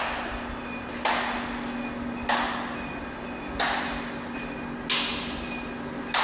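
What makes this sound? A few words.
tap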